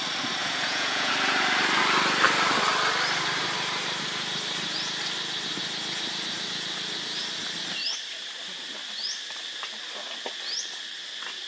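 Outdoor ambience: a steady high insect drone with several short rising bird chirps. In the first part a low rumbling noise swells and fades, then cuts off suddenly about two-thirds of the way in.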